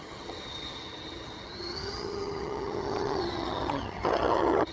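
Twin 64 mm electric ducted fans of an RC jet whining in flight. The pitch rises about two seconds in, holds, and sinks again about a second and a half later as the throttle is moved. A loud half-second rush of noise comes near the end.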